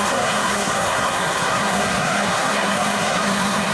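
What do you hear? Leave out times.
Claas Lexion 770 combine harvester running at work while cutting, a steady low drone with fainter high whines from the machinery. It fades gradually as the combine moves away.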